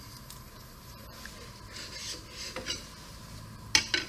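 Light handling of laboratory glassware on a bench over a steady low room hum, with a sharp glassy knock near the end.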